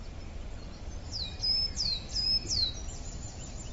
Quézac, France - Peaceful morning
After an horrible night, attacked by a dog, here is a peaceful morning in the forest, sun is awakening.